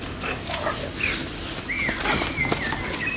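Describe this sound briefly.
Yard ambience: a steady high-pitched insect drone.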